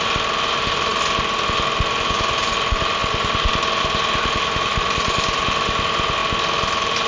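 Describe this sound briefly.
Film projector running: a steady mechanical whirr with a fast, even clatter, and a few sharp clicks.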